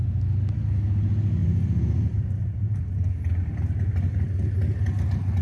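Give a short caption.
A Honda CBR1000RR SP's inline-four engine idling steadily through a Yoshimura Alpha T slip-on exhaust, with a deep, even exhaust note.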